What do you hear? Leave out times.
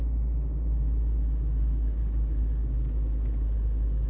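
Steady low rumble of a car driving along a paved road, heard from inside the moving car.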